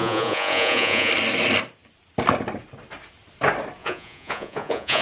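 Angle grinder with an abrasive disc grinding down splintered plywood and fibreglass cloth, running steadily and stopping about one and a half seconds in. Scattered knocks and rustles follow, and a burst of hiss near the end.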